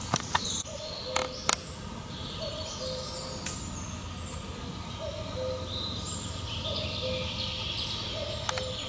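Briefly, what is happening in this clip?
Songbirds singing in a forest, several short phrases overlapping.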